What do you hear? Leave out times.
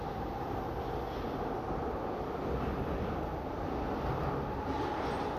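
Inside a C751B metro train car running at speed.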